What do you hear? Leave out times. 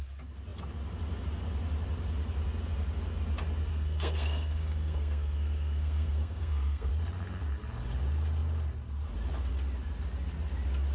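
Off-road vehicle's engine running at low speed, a loud, steady low drone heard from inside its cab.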